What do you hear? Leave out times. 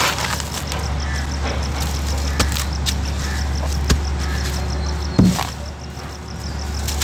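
Dry, gritty dirt being crumbled by hand in a plastic tub.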